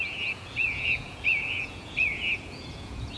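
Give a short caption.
Birds chirping in the background: series of short, quick chirps.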